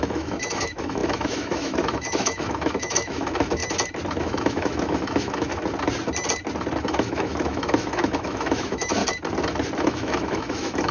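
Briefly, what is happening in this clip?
Cricut cutting machine working as it cuts a label from a metallic sheet: its motors drive the carriage and rollers with a continuous whirring and frequent short clicks.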